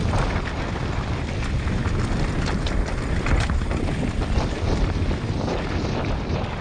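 Wind buffeting the microphone of a camera riding on a downhill mountain bike, with the tyres running over rock and gravel and the bike clattering in quick, irregular clicks and knocks.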